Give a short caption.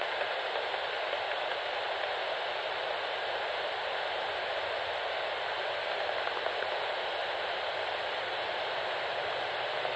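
Bat detector hissing steadily.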